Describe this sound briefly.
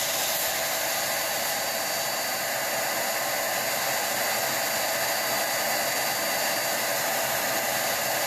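DataVac electric duster blowing a steady stream of hot air, a continuous rush with a steady motor whine. The air is blasting onto sticky vaporizer residue, and it lets up briefly a few times.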